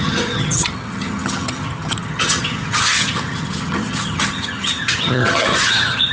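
Light clicks and knocks of a plastic measuring cup and oil containers being handled during a small-engine oil change, over a steady low hum, with a few bird chirps.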